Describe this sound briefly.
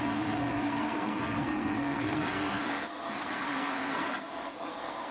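Aciera F1 milling machine's spindle running with a steady hum as its cutter mills ratchet teeth into thick brass at full depth, a pass that was harder work than expected.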